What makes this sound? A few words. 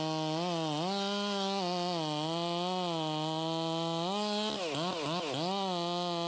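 chainsaw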